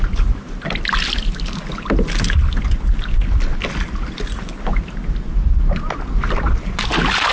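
Wind rumbling on the microphone and small waves lapping against a bass boat's hull, with scattered light knocks and a louder rush of noise about seven seconds in.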